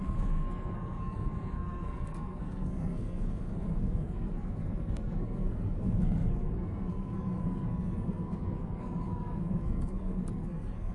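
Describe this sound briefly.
Steady driving noise heard from inside a moving car's cabin: low tyre-and-road rumble with engine drone.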